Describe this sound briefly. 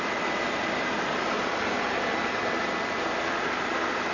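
Helicopter in flight heard from inside the cabin: a steady drone of engine and rotor, with a faint steady high whine over it.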